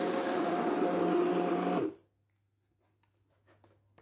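Hand-held immersion (stick) blender running at a steady speed in a pot of cooked apples, puréeing the remaining lumps into applesauce. It cuts off suddenly about two seconds in, and a few faint clicks follow.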